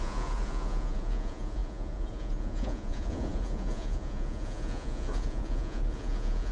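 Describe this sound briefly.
Car driving through town streets, heard from inside.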